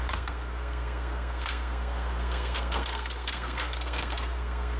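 Scattered light clicks and taps of hands handling a sewing-machine needle and needle clamp while the needle is fitted, over a steady low hum.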